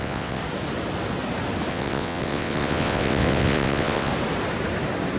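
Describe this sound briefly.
Sea waves breaking on a beach.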